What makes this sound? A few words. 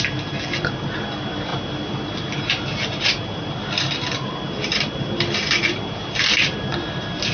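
knife cutting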